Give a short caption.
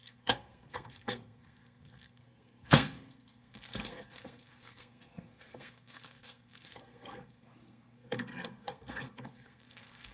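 Old iron C-clamps being handled and adjusted on a freshly glued-up wooden block: irregular metallic clinks, clicks and knocks.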